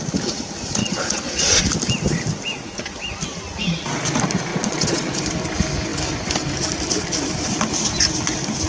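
A run of short, high chirping animal calls, about two a second for a few seconds early on, over a low rumbling and rustling background with scattered sharp clicks.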